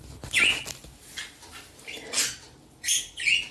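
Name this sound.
bird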